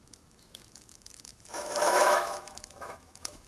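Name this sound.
leaf fire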